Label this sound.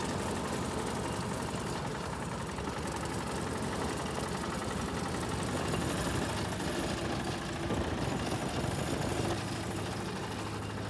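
dumper engine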